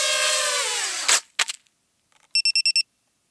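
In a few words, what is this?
drone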